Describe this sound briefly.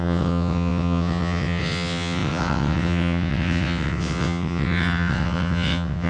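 Dirt bike engine running steadily at low revs.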